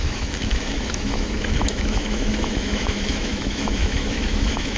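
2014 Giant Trance Advanced SX mountain bike rolling along a dirt trail: a steady rush of tyre noise with scattered small clicks and rattles from the trail surface and the bike.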